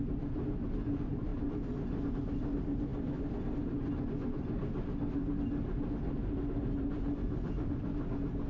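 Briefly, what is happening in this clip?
Steady running noise in the cab of a Baldwin K-36 2-8-2 narrow-gauge steam locomotive.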